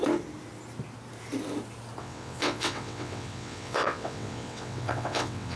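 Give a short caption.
Metal clinks and knocks as a Sanden scroll compressor housing and hand tools are handled and set down on a steel workbench: a handful of separate sharp clanks, over a steady low hum.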